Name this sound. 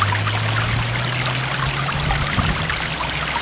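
stream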